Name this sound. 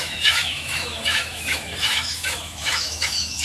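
cow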